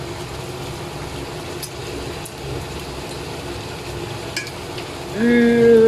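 Chicken adobo frying in oil in the pan, a low steady sizzle with a few faint clicks. About four and a half seconds in comes a long hummed "mmm" from the cook as she tastes it, the loudest sound, falling slightly in pitch.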